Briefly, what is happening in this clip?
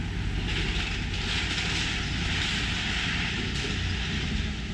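Diesel engine of a Hitachi Zaxis tracked excavator running steadily while it demolishes a building. Several bursts of crashing, scraping brick rubble and a few sharp knocks come through over the engine.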